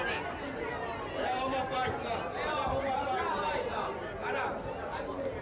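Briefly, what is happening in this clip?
Many voices chattering and calling out at once, overlapping and echoing in a large indoor football hall: the sound of children playing football, with adults on the sidelines.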